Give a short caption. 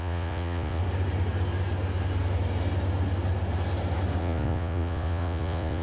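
An ACE commuter train crossing a steel girder bridge.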